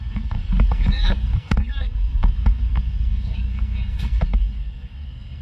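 Low rumble of an open Radiator Springs Racers ride vehicle moving along its track, heard from inside the car, with scattered clicks and knocks. The rumble eases about four and a half seconds in.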